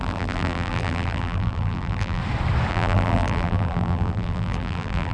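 Wind buffeting the microphone over small waves washing against shoreline rocks. The wash swells and fades every second or two.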